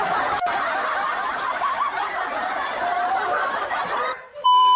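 Laughter from several voices in a dense, continuous jumble, then a loud steady beep about four and a half seconds in that cuts off abruptly.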